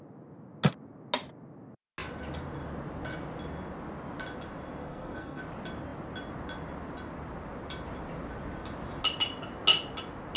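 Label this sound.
teacup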